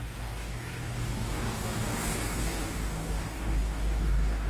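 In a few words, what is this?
motorcycle engine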